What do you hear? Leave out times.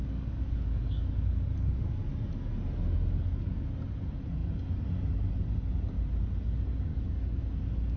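Steady low rumble inside a moving car's cabin: engine and road noise while driving.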